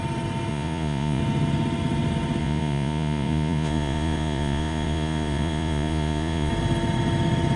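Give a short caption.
Steady engine drone of a light aircraft heard from inside the cabin, with several constant whining tones over a low rumble; the sound shifts abruptly a few times where shots are joined.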